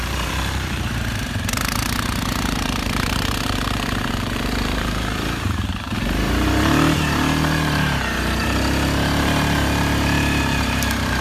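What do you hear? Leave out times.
Suzuki King Quad 750 ATV's single-cylinder engine running while being ridden through snow, its pitch rising and falling with the throttle.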